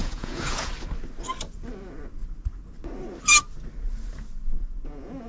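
Shirts on hangers being pushed along a clothes rack: fabric rustling, with a few sharp hanger clicks and scrapes, the brightest about halfway through.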